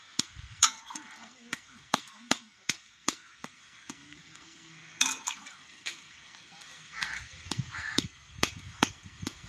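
Ragi (finger-millet) dough being shaped into a ball by tossing and rolling it in a coconut shell: a run of sharp taps, about two to three a second.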